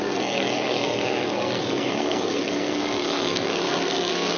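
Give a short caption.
High-powered racing ski boats' engines running flat out, a steady loud drone whose pitch drifts as the boats pass, with a hiss over it.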